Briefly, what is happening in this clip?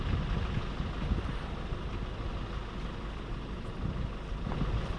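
Toyota Hilux engine idling steadily, heard from inside the cab while the truck stands still.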